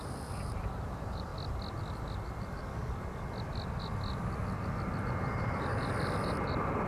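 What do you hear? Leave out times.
Airbus A320-200 airliner on approach to land, its jet engine noise growing steadily louder as it closes in.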